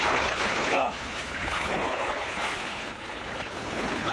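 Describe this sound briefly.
Surf washing on a beach, with wind on the microphone.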